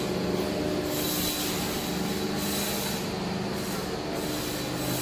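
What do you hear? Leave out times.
Factory machinery running steadily: a loud, unbroken mechanical hum with a faint high whine over a rushing, grinding noise.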